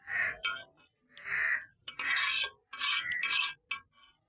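Metal spoon scraping chicken masala out of a wok into a steel biryani pot: a series of short scrapes, each up to about half a second, with short gaps between.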